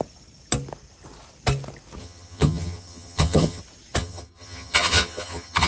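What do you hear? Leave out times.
Chopping: a blade striking wood over and over. The first few strokes are slow and heavy.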